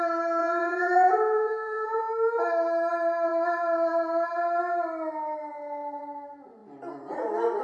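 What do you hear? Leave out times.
A large wolf-like dog howling in long held notes that step between a few pitches.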